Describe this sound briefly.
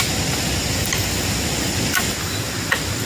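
A series of sharp clicks.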